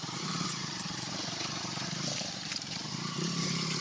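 Distant trail motorcycle engine running and revving unevenly as the bike climbs through deep mud, its pitch rising and falling, with a louder swell about three and a half seconds in.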